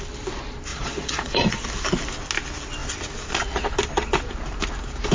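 Plastic spoon stirring macaroni in a stainless steel pressure-cooker pot: scattered light taps and scrapes, with one sharper tap about one and a half seconds in.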